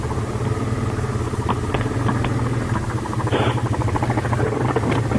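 Yamaha Grizzly ATV engine running steadily, a low even engine note, with a few faint clicks.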